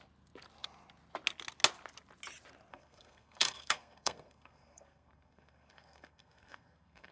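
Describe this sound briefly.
Footsteps crunching on gravel.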